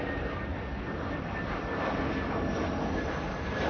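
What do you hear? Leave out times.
Airliner jet engines running: a steady rushing noise with a thin high whine that drifts slowly down in pitch.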